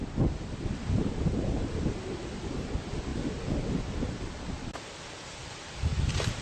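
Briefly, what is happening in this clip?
Rushing river water from rapids and a waterfall.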